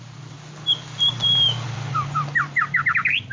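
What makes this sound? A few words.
songbird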